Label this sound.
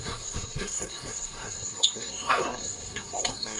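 dog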